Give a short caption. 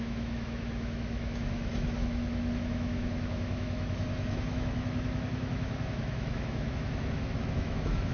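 Cummins diesel engine and Voith automatic gearbox of an Alexander Dennis Enviro400MMC double-decker bus heard from inside the lower deck while under way.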